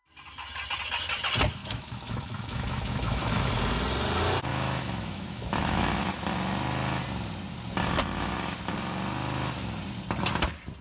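Car engine running and being revved up and down several times, with a few sharp cracks along the way.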